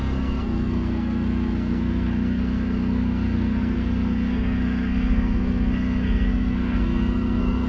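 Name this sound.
ATV engine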